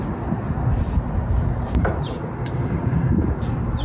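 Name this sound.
wire splicing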